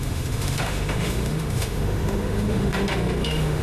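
Several light knocks and clinks of cups, lids and a pot being handled while a sweet corn pudding is portioned out, with one short ringing clink near the end, over a low steady hum.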